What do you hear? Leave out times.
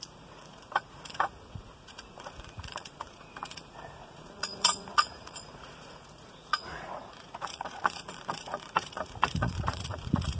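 Tree jack being worked by hand against a large log, its ratchet clicking.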